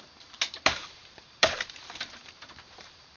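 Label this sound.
bamboo chopping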